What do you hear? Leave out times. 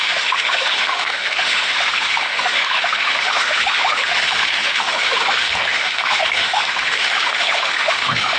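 Shallow stony stream close by, water trickling and babbling over rocks in a steady rush.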